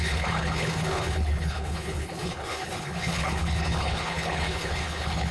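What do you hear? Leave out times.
Woodster SD16 scroll saw running, its reciprocating blade cutting through a thin wooden board.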